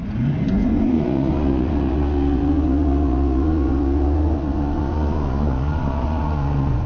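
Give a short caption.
Bass boat outboard motor at wide-open throttle.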